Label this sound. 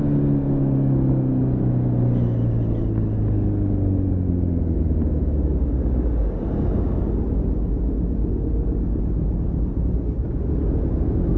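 motorcycle engine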